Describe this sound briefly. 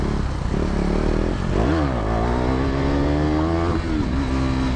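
KTM 390 Duke single-cylinder engine running under way, with heavy wind rush on the microphone.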